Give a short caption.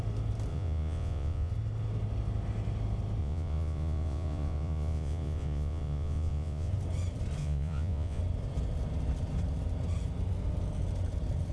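Propeller engine of a taildragger ultralight running steadily while the aircraft rolls along a grass strip, heard from inside the cockpit.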